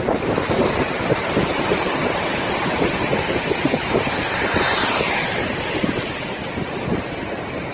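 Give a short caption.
Steady rushing of a car driving on a rain-soaked road: tyre noise on wet tarmac mixed with wind.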